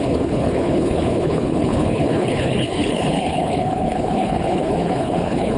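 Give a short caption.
Go-kart engine running steadily at speed through a lap.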